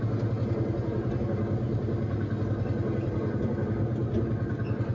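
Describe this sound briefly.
Engine sound of a theme-park ride tractor running steadily as it moves along its track, a low, even, fast pulse.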